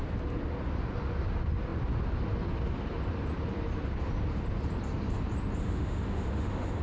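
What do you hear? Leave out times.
Steady outdoor background noise with a low rumble and a faint run of high chirps early on.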